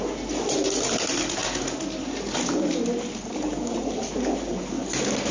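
A flock of domestic pigeons cooing together in a small loft, a continuous low burbling murmur. Bursts of sharp clicks and rustles break in about half a second in and again near the end.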